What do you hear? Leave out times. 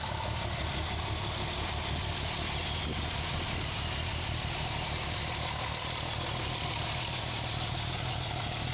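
Class 749 diesel locomotive 749.107, its six-cylinder ČKD diesel engine running loudly and steadily.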